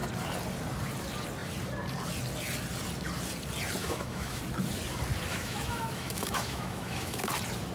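Hands squishing and kneading wet, gritty mud in a basin: a steady soft wet squelching and sloshing, with a few sharper wet splats in the second half.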